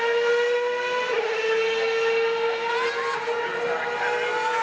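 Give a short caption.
2011 Formula 1 cars' 2.4-litre V8 engines at high revs, accelerating up through the gears. Each rising note drops sharply at an upshift, many times over, and more than one car is often heard at once.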